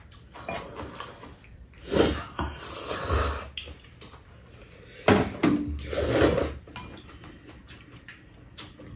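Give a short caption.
Eating at a table: chopsticks and spoons clinking against bowls and a metal tray, with several louder slurps of glass noodles and soup.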